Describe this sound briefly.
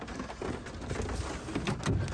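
Rain falling on the van, heard from inside as a steady hiss, with handling noises.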